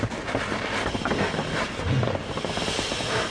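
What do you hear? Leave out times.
Camping mat being rolled up and pressed down by hand, its fabric rustling and scuffing.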